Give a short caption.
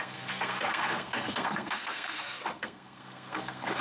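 Automatic perfume filling and capping machine running.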